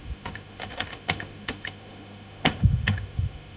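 Keys typed on an Amstrad NC100 notepad computer's keyboard: soft, irregular clicks, with a small flurry near the start and another about two and a half seconds in.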